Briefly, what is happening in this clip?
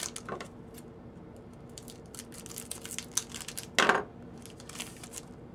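Foil trading-card pack wrappers crinkling and tearing and cards being handled, in scattered bursts.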